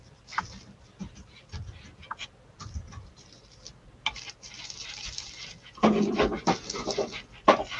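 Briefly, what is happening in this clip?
Foam blending dome dabbing Distress Micro Glaze wax through a plastic stencil onto cardstock.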